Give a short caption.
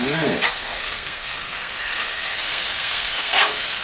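Sliced deer heart sizzling on a hot flat-top griddle, a steady hiss of frying. A metal spatula scrapes and clicks on the griddle a few times as the meat is lifted off.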